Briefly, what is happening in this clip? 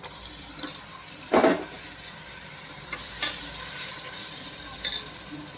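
Raw mutton pieces sizzling as they go into hot oil and fried onion-ginger paste in a pressure cooker, stirred and scraped with a perforated steel ladle.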